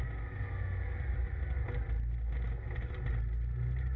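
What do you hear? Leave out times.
CF Moto ZFORCE 800EX side-by-side driving over a rough dirt trail, heard from inside the cab.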